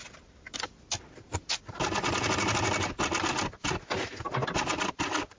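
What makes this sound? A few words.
sewing machine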